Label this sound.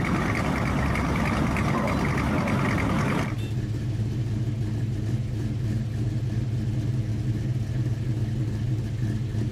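car engine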